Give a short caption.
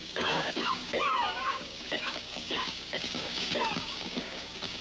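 Two men coughing and choking over and over in thick smoke, with short strained vocal gasps between the coughs.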